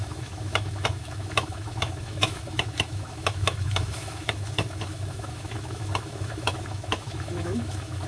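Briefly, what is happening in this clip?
Knife repeatedly clicking and scraping against the baking dish while cutting a baked potato, cheese and tomato casserole into portions.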